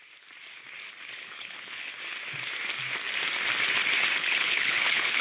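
Audience applauding, fading in and growing steadily louder.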